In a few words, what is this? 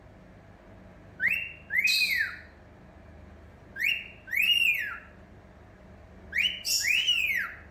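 cockatiel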